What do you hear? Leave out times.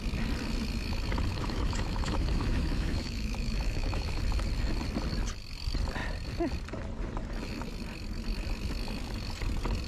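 Enduro mountain bike descending a dirt trail: tyres rolling over the ground and the bike rattling and knocking over bumps, with wind rushing over the microphone.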